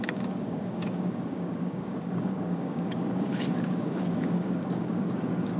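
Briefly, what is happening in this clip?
Steady hum of a car's engine and tyres heard from inside the cabin while driving.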